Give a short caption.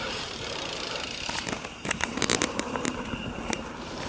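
Mountain bikes riding past, tyres on the dirt and grass, with freewheel hubs ticking and a scatter of sharp clicks from the bikes.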